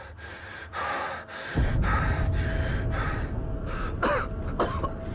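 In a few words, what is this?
breathing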